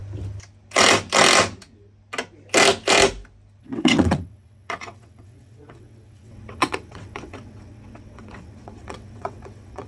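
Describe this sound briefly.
Cordless drill/driver run in short bursts against a ski while mounting bindings.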